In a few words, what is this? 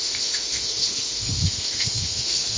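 water spray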